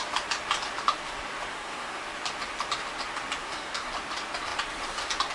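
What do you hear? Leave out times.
Typing on a computer keyboard.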